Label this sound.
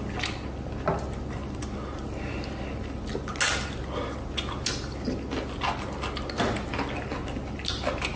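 chopsticks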